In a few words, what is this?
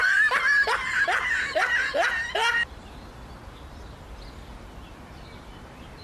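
laughter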